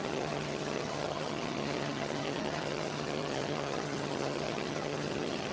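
Steady background noise of a busy hall, an even hiss and murmur that does not rise or fall.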